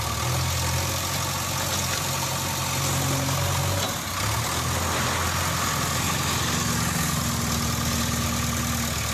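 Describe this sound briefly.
JCB backhoe loader's diesel engine running under working load, its pitch rising and falling several times as the loader is worked.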